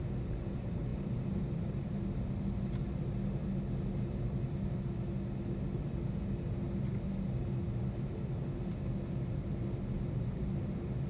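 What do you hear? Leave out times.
Airbus A320 jet engines running at low thrust, heard inside the cabin over the wing as the airliner taxis onto the runway.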